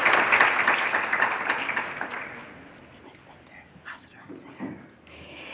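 Audience applauding, a dense patter of many hands that fades away about two seconds in, leaving near quiet with a few faint soft sounds.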